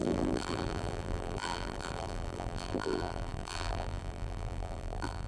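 Sparse, irregular sharp clicks and light knocks, roughly one a second, over a low steady hum, with a short low ping a little past halfway.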